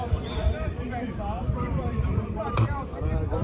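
Players' voices calling across a five-a-side football pitch, with one sharp thud of the ball being kicked about two and a half seconds in.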